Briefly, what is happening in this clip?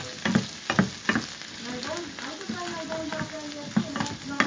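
Diced potatoes sizzling in oil in a nonstick frying pan while a utensil stirs them, with frequent irregular clicks and scrapes of the utensil against the pan.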